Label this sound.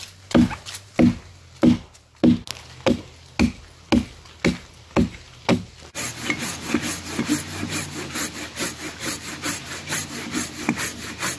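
bow saw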